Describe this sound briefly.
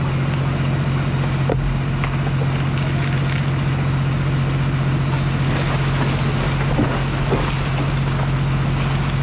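John Deere 700-series crawler dozer's diesel engine running steadily at idle, heard from the operator's cab.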